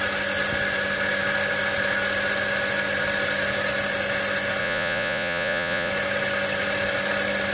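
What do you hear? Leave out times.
Benchtop metal lathe running, its motor and spindle giving a steady whine of several tones.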